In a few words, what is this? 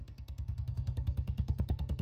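motorcycle engine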